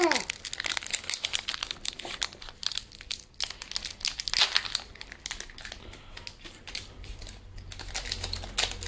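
Foil wrapper of a Pokémon card booster pack crinkling in irregular bursts as it is handled and opened.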